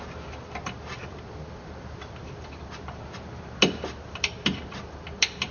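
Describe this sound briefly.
Ratchet wrench clicking as the bolts of a Haldex coupling filter cover are tightened. The clicks come in short runs.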